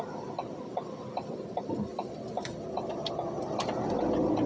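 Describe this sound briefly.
Dump truck's diesel engine running low.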